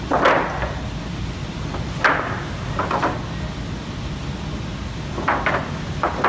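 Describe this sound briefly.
Wooden lumber boards knocking and clacking against each other as they are shifted and pulled from a stacked rack: about eight sharp knocks at irregular spacing, several in quick pairs, over a steady low hum.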